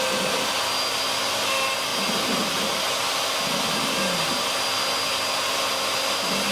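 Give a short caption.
Craftsman 12A 2 hp router on a CNC machine running steadily at high speed, its bit cutting into a cedar fence picket. Lower tones rise and fall underneath as the machine's axes move.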